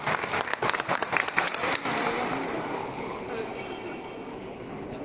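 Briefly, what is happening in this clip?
A basketball bouncing on a sports-hall court during a game, with players' and spectators' voices calling out and echoing in the large hall.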